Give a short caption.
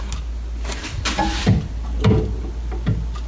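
Scattered faint clicks and light knocks at irregular intervals, about a dozen, over a low steady hum.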